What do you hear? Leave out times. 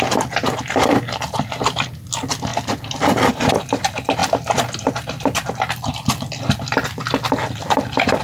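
A dog eating a wet meal of chicken, cabbage, spinach and rice from a bowl: rapid chewing and smacking with clicks of the muzzle against the bowl, broken by a few brief pauses.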